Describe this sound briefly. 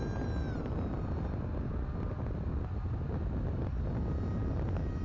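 Electric motor and propeller of a 4-foot RC flying wing, a 700-watt setup on a 4S lipo, whining in flight.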